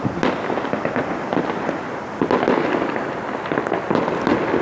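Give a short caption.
New Year fireworks and firecrackers going off at a distance, a run of sharp, irregular bangs and pops.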